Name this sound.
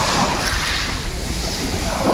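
sea waves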